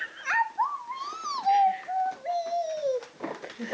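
A toddler's long, high-pitched vocal whine, gliding up and then slowly falling in pitch for nearly three seconds.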